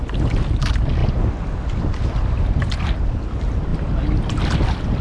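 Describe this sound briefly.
Wind buffeting the microphone in irregular gusts over a steady low rumble, on a small outrigger boat at sea.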